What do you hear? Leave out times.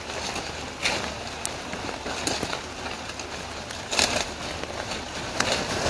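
Salal brush being picked by hand: leafy branches rustling and stems crackling and snapping in irregular bursts as bunches are gathered.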